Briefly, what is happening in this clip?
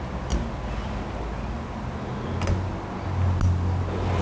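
Small hand tools and the laptop board being handled: a few isolated sharp clicks.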